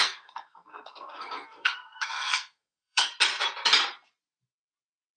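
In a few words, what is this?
plates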